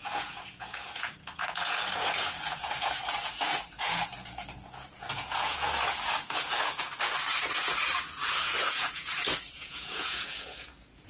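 Paper scroll being rolled up by hand: irregular dry rustling and crinkling of the paper, with a sharp click about nine and a half seconds in.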